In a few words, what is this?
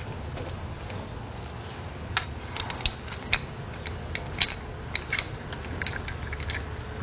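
brake caliper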